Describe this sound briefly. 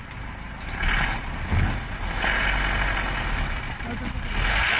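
Vehicle engines revving under load as an SUV stuck in snow is towed and pushed.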